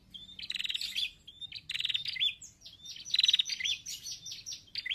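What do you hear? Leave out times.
Female prenjak calling.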